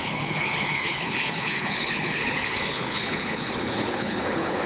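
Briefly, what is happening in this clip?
Avro Vulcan's four Rolls-Royce Olympus turbojets running loud in a display pass, a steady roar with several high whistling tones slowly sliding in pitch: the Vulcan 'howl'.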